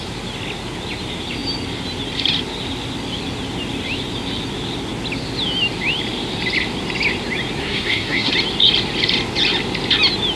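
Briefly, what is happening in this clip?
Wild birds calling and chirping over a steady outdoor background hiss.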